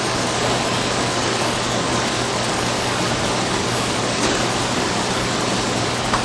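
Steady hiss from a commercial kitchen's exhaust hood fan over the griddle, with a low hum under it. A couple of faint clinks of metal utensils come near the middle and near the end.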